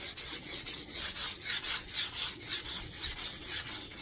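Pencil scribbling across the face of a wide wooden slab in quick back-and-forth strokes, about five or six a second: marking the surface with pencil lines as a guide before sanding.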